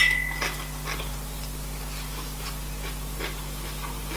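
Close-miked chewing of a mouthful of sushi: soft, wet mouth clicks, with a brief high squeak just after the start, over a steady low hum.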